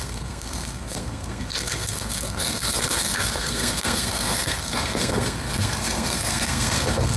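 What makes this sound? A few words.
bubble wrap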